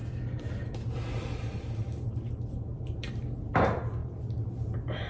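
A single sharp knock about four seconds in, like a hard object set down on a counter, over a steady low hum; a short hiss follows near the end.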